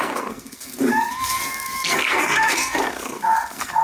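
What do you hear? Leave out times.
Maltese puppies whining and yipping while they play-wrestle.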